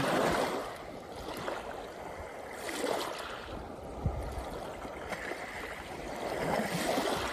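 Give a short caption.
Small sea waves washing onto a pebble beach.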